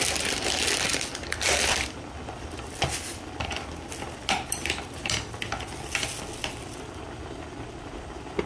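Crinkly rustling of packaging for about two seconds, loudest near the end of that stretch, then a scatter of short, light clicks and taps as wooden chopsticks are handled.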